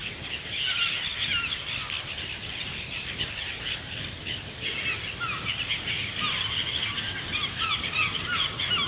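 A flock of black-headed gulls calling, faint and constant, with many short overlapping cries that stop abruptly at the end.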